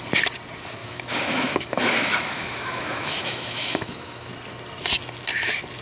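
Maltese puppy scrabbling about in a plush fabric pet bed: soft rustling and scratching, with several sharp clicks.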